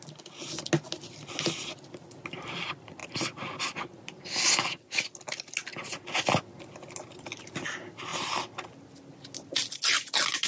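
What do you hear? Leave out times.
Close-up eating sounds.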